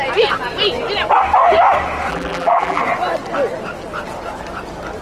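A dog barking several times, the loudest barks about one to two and a half seconds in, with voices in the background.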